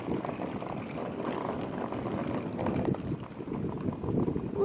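Rolling suitcase wheels rumbling and clattering over asphalt. Near the end a person lets out a loud, drawn-out shout that rises, holds and falls in pitch.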